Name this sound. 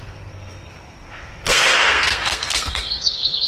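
rifle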